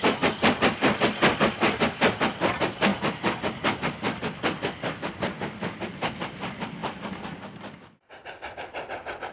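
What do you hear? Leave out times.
Southern Railway Q class 0-6-0 steam locomotive 30541 working a goods train, its exhaust beating in a fast, even rhythm.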